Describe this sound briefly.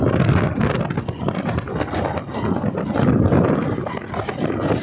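Wind buffeting the microphone over the road rush of a motorcycle riding along a highway: a steady rush with irregular gusts.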